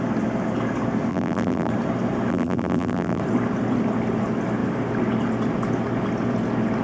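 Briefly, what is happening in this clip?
Reef aquarium's water circulation: steady running and bubbling water over a low, even pump hum.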